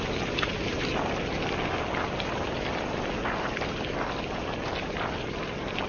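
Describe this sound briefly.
Bicycle tyres rolling over a loose gravel road: a steady crunching hiss with scattered small clicks of stones.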